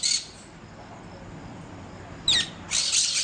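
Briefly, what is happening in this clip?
Parrots squawking: loud, harsh calls in short bursts.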